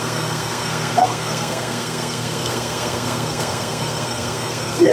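Steady background hum, with two brief faint sounds, one about a second in and one near the end.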